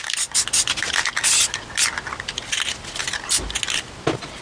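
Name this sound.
spray paint can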